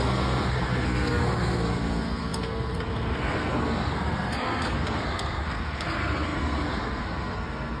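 Steady road-traffic and vehicle engine noise with a low hum, and a few faint high ticks in the middle.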